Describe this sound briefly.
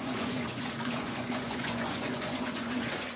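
Kuppet twin-tub portable washing machine's wash tub agitating towels in soapy water: motor hum under churning, sloshing water.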